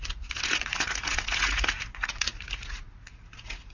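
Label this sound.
parchment paper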